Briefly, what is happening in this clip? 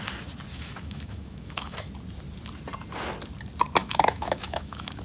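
Puppy chewing dry kibble picked up off the carpet: sharp, irregular crunches in scattered clusters.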